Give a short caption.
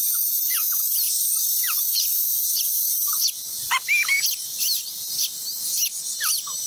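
Nestlings begging at the nest.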